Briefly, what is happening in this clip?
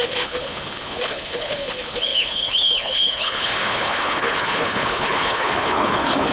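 Small birds chirping with short sliding calls.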